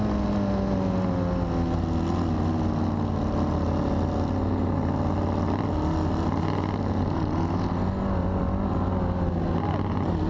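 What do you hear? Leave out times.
Racing ride-on lawn mower engine running hard at high revs, its pitch rising and falling over and over as it accelerates down the straights and eases off into the corners, with occasional short bursts of rattling noise.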